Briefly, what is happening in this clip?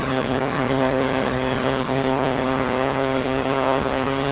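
Jack Link's Screaming Sasquatch, a jet-assisted Taperwing Waco biplane, flying aerobatics overhead.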